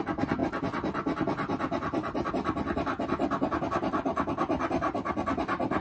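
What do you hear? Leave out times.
Handheld scratcher tool rubbing the coating off a scratch-off lottery ticket in quick, even back-and-forth strokes.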